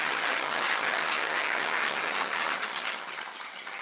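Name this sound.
audience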